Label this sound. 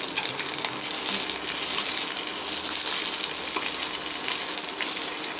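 frying fat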